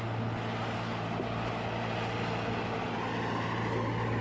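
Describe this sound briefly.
Heavy-equipment engines running steadily, from a Case crawler dozer and an excavator.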